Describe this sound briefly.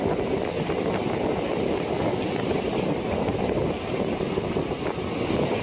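Boat engine running steadily at sea.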